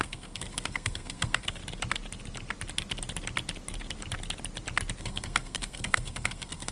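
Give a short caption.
Continuous fast typing on a Monsgeek M1W aluminium mechanical keyboard with Outemu Lime/Lemon silent tactile switches: a dense, unbroken stream of muted keystrokes.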